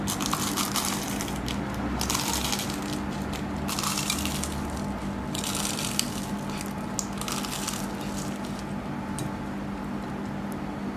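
Crisp baked phyllo börek rolls crackling and crunching as a wooden spatula slides under them and lifts them from a metal baking tray, in repeated bursts every second or two, over a steady low hum.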